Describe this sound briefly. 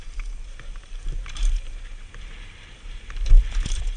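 Mountain bike descending a dirt and rocky trail, heard from a helmet-mounted camera.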